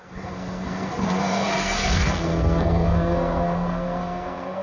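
Race car passing at speed: its engine and tyre noise build to a peak about two seconds in, then the engine note drops and fades as it goes away.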